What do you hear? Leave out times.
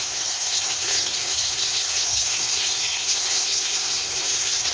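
Masala-coated white pomfret frying in hot oil in a pan. It gives a steady, hissing sizzle with a fine crackle, right after the fish has been laid into the oil.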